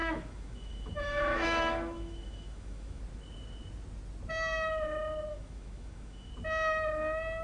Mladinska, Maribor, Slovenia - late night creaky lullaby for cricket/10
cricket outside, exercising creaking with wooden doors inside
17 August 2012, 23:13